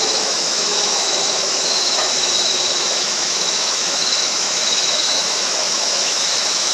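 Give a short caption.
Insect chorus: a steady high-pitched shrill, with one insect chirping in short runs that start and stop over and over.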